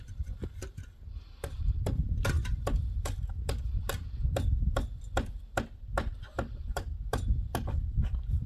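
A steady series of sharp, irregular knocks, about two to three a second, over a low rumble.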